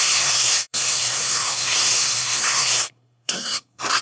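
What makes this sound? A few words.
sizzling pan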